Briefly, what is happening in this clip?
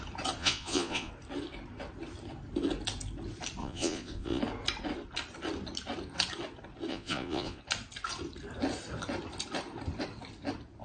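Close chewing and biting of food.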